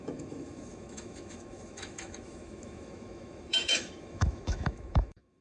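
Small metal parts being handled at a bench vise: faint ticks, then a ringing metallic clink about three and a half seconds in and a few sharp clicks just after, over a low steady shop hum. The sound cuts off suddenly about five seconds in.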